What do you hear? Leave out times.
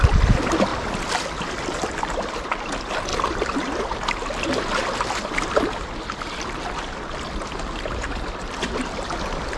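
Small lake waves lapping and splashing against shoreline rocks: a steady wash with frequent little splashes.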